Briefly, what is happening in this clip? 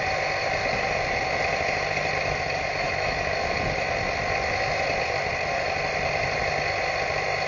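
Steady drone of a motor running continuously, with a constant whine and no change in speed or load.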